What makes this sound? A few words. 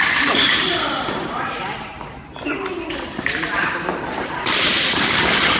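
barbell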